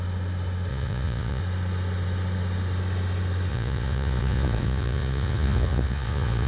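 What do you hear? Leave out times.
Case IH 1455 XL tractor's six-cylinder turbo diesel running steadily under load while pulling a disc harrow through the soil.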